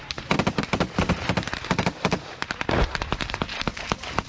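Rifle and machine-gun fire at a trench assault: many shots in quick, irregular strings, with a deeper, heavier bang about three seconds in.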